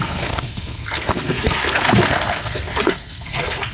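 Dry grass rustling and crackling in irregular bursts as a hand rummages through it and picks up a freshwater mussel, with scattered small clicks.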